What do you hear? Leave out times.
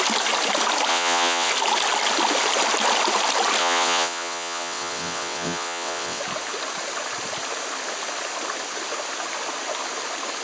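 Fresh water bubbling and gushing over mossy stones in a steady rush.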